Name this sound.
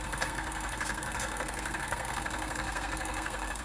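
sewing machine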